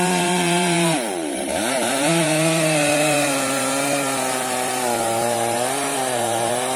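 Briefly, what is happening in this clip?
Two-stroke chainsaw running at high revs.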